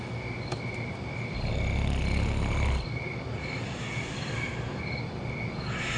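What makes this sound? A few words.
crickets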